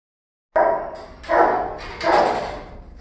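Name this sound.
dog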